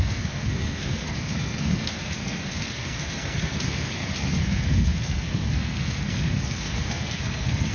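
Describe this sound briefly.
Steady rain hissing.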